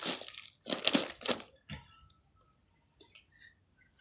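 Plastic crinkling and soil crunching in several short bursts as a seedling is lifted and handled for potting into a plastic grow bag.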